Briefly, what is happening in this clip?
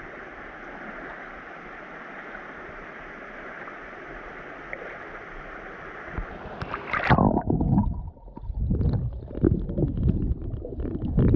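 Steady rush of creek water.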